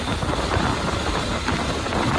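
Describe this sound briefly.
Wind buffeting the microphone of a motorcycle on the move, in uneven gusts, with a low rumble of engine and road underneath.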